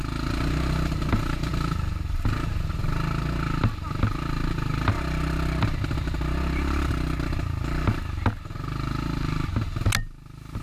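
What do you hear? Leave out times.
Dirt bike engine running hard under race throttle, with brief drops in level and sharp clicks and knocks scattered throughout.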